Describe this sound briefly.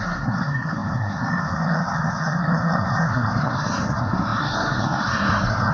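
Peanut roasting drum machine running steadily while roasted peanuts pour and rattle down its chute onto a metal tray.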